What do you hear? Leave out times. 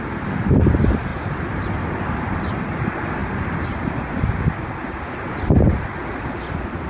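Outdoor ambience: a steady hum of distant traffic.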